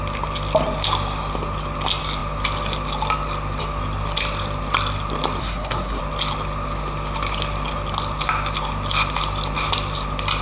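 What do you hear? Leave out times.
Close-miked chewing of roast pork belly and roast beef, with scattered short crunches and wet clicks, a few louder than the rest, over a steady low hum.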